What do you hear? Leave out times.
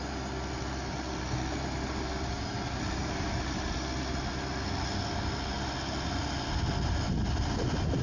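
Kubota M6040SU tractor's four-cylinder diesel engine running steadily under load while it cultivates a flooded paddy, heard from a distance and slowly growing louder as the tractor comes closer.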